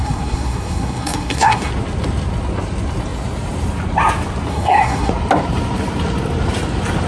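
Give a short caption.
A dog barking now and then, about six short barks spread through, with a few sharp metallic clicks from hand tools on the car battery and a low steady rumble underneath.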